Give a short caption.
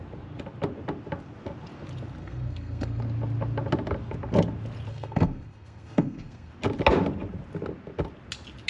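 Irregular clicks, taps and light rattles of wires and metal parts of a 240-volt outlet being handled and pushed into place.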